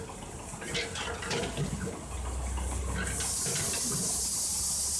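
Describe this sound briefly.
A long metal ladle stirs and scrapes in a large aluminium pot of simmering gravy, with clinks and liquid sloshing.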